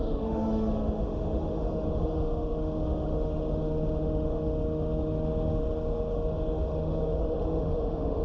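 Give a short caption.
Honda CB650R's inline-four engine running at a steady highway cruise, its note holding a nearly even pitch, with wind rumbling on the microphone.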